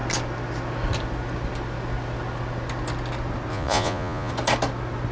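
A few sharp clicks, one about half a second in and a small group near the end, over a steady low hum.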